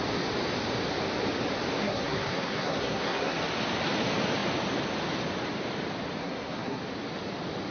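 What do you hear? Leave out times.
Heavy storm surf in a cyclone-driven rough sea: a continuous rush of big waves breaking and crashing against a jetty and seawall.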